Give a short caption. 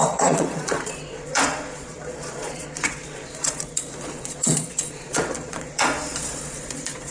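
Hand pliers clicking and knocking irregularly as they grip and work a CPVC pipe and fitting.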